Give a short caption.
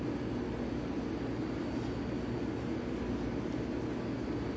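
Steady, unchanging hum of commercial kitchen machinery, such as the ventilation, with no distinct knife or carving sounds.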